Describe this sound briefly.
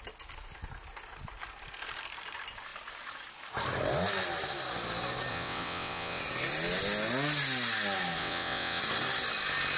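Two-stroke motorized-bicycle engine (CR Machine MPG, 40 mm stroke) being started by rolling the bike: a few light clicks.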